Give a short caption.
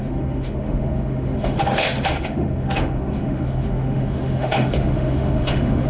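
Pizza dough being portioned by hand into 185 g balls: a scattering of short soft knocks and taps as pieces are pinched off, pressed on and set down on the steel pan of a kitchen scale, over a steady low hum.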